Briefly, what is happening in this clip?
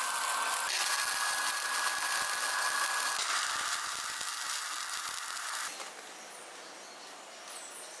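Stick (arc) welding on steel.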